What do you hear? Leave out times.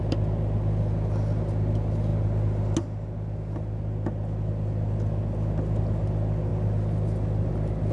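A steady low hum throughout, with scattered light clicks and taps as gloved hands handle the hoses and fittings on top of a fuel pump module.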